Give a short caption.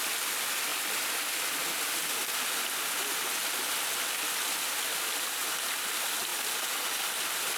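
Steady rush of a mountain stream pouring over waterfalls: an even hiss of water, strongest in the upper range, with little low rumble.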